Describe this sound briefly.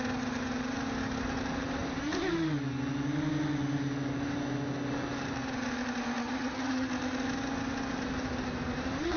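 Small FPV quadcopter's brushless motors whining steadily, heard close up from the craft's own camera. The pitch wavers and briefly rises several times with throttle changes.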